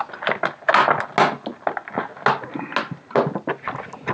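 Stiff plastic blister packaging being pulled apart by hand, crackling in an irregular run of sharp clicks, the loudest about a second and one and a half seconds in.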